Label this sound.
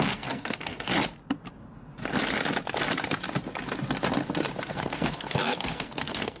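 crinkling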